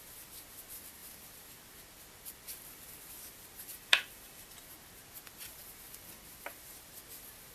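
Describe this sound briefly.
Soft handling noise and a scattered few small clicks from a Tunisian crochet hook and yarn being worked by hand.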